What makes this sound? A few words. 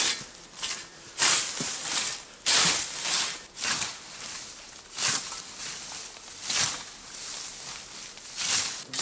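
scythe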